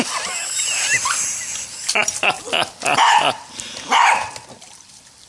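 Small dog barking in short, sharp yaps: one bark at the start, then a quick run of barks about one and a half seconds in and two more, spaced out, before it falls quiet.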